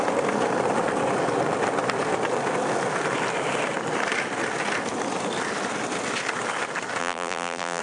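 Skateboard wheels rolling over rough sidewalk asphalt, a steady gritty rumble with a few sharp clacks from the board.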